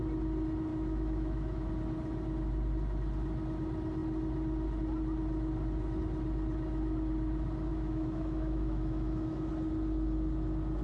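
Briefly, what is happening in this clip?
A boat's engine running steadily while under way, a loud even drone with a strong low hum that does not change.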